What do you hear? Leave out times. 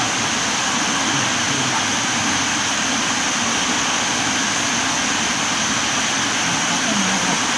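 Steady outdoor background noise: an even hiss with a constant high-pitched whine on top, without breaks or distinct events.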